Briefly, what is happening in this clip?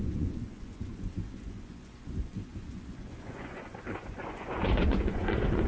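Small brush wet with DeoxIT scrubbing the pins of a Fender Twin Reverb's output tube socket.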